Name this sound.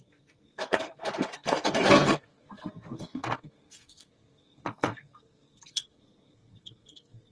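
plates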